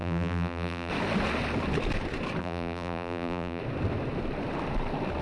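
Steady, loud rushing noise of churning water and wind on the microphone, with no single splash standing out.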